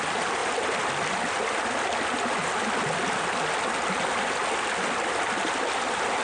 Sitting next to the river for a few minutes to listen to the stream and watch the bats.
Holmfirth, West Yorkshire, UK, 18 July 2015, 23:56